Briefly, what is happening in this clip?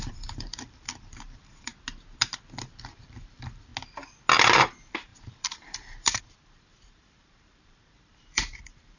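Clicks, taps and light rattles of a plastic Duplo locomotive chassis and its small electric motor being handled.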